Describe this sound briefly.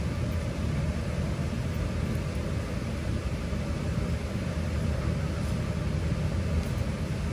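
Steady low mechanical hum in the background.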